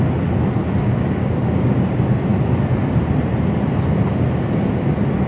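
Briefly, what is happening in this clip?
Steady drone of an HGV lorry's diesel engine and road noise, heard inside the cab while driving.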